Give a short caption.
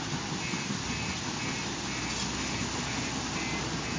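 Steady din of a stone crusher plant's machinery and conveyors together with a JCB 530-70 telehandler's diesel engine working as it loads crushed stone into a dump truck.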